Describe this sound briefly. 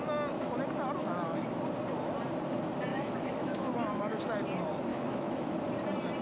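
Steady airliner cabin noise inside a Boeing 777-300ER.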